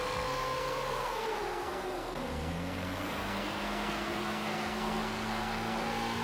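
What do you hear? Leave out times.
Isuzu 4JJ1 four-cylinder turbo-diesel engine running under load on a chassis dyno.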